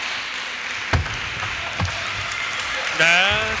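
Table tennis ball hits during a short rally: two sharp clicks about a second apart over a steady hall hubbub, then a man's excited voice near the end as the point is won.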